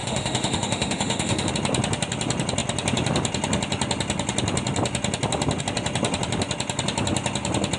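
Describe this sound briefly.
Fishing boat's engine running steadily, a rapid, even pulsing that keeps the same speed throughout.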